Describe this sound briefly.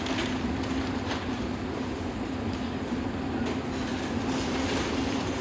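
Volvo EC480 excavator's diesel engine running steadily under load, with the crunch and scrape of its demolition attachment tearing into the building, and a few sharper cracks of breaking material.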